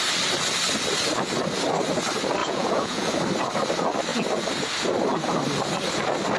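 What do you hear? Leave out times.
Typhoon wind blowing in loud, rising and falling gusts with driving rain, the wind buffeting the phone's microphone.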